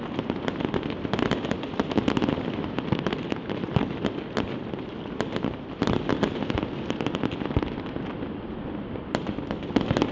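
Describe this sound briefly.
Fireworks display going off without pause: a dense run of sharp bangs and crackles over a continuous din of overlapping explosions.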